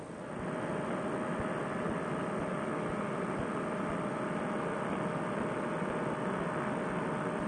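Fresh Breeze Monster two-stroke paramotor engine and propeller droning steadily in flight, mixed with wind noise. The drone grows louder about half a second in and then holds steady.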